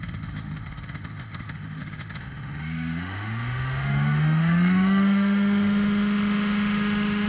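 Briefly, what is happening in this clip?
Ultralight tow plane's engine at low power.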